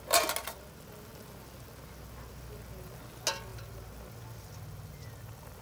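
Broth bubbling faintly over a steady low hum as a whole chicken simmers in cola in a large aluminium pot. A short rattling clatter comes about half a second in, and a single sharp knock at about three and a half seconds.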